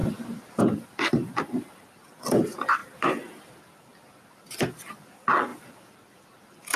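Fabric shears snipping notches into the edge of knit fabric: about a dozen short, sharp snips and clicks in small clusters.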